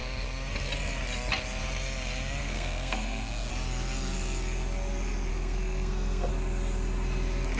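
JCB 140 tracked excavator's diesel engine running steadily under load, with a wavering hydraulic whine over the first few seconds as the arm moves. The bucket scrapes through stony soil, with several sharp knocks of rock against steel.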